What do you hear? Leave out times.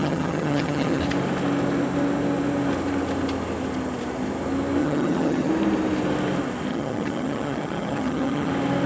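Engine and drivetrain of a moving road vehicle, heard from inside the cabin as a steady pitched drone.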